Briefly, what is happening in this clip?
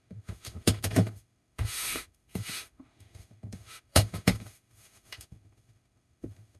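Packing tape being ripped off a cardboard box in short tearing pulls.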